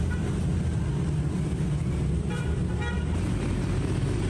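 Street traffic: a steady low engine rumble, with two short vehicle horn toots about half a second apart, a little past the middle.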